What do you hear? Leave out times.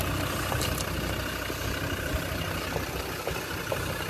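Land Rover Discovery's engine running at a low idle as it crawls down a rutted, stony track.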